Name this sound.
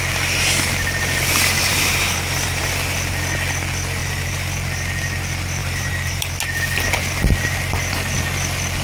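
crickets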